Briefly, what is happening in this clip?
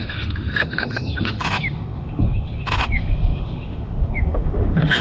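Osprey calling: a run of short, high whistled chirps with a few brief downward-slurred notes.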